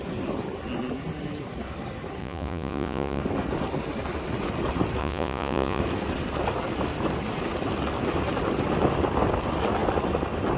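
Wind buffeting the microphone on a moving Honda Activa scooter, with the scooter's engine and road noise running underneath. It grows somewhat louder a few seconds in.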